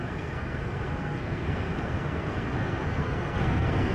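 Steady rumble of a car heard from inside its cabin: a low drone with a hiss over it, swelling a little near the end.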